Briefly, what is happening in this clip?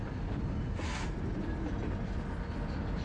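EMD SD70ACe-T4 diesel-electric locomotive rolling slowly with a train of gondola cars: a steady low engine rumble under scattered wheel clicks and knocks over the rail joints.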